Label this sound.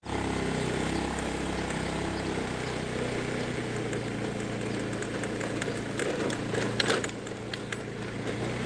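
motorcycle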